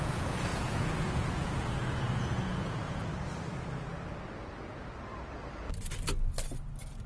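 Car engine and tyre noise as an SUV pulls into a parking space, fading away over about five seconds. Near the end comes a quick cluster of sharp clicks and rattles.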